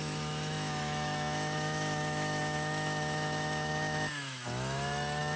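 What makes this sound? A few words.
brush cutter engine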